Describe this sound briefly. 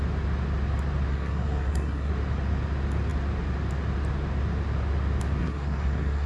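Steady low hum with a constant hiss, unchanging in level, and scattered faint high ticks.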